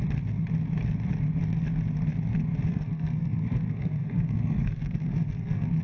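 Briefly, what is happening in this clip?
Wind rushing over a front-mounted GoPro Hero 3+ on a road bike at speed, a loud steady rush heaviest in the low end, with road vibration coming through the mount.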